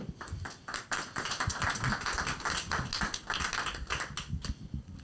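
Audience applauding, a dense patter of hand claps that begins just after the start and fades out near the end.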